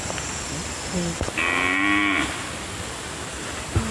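A cow mooing once: a short, steady call of under a second, just after a sharp click about one and a half seconds in.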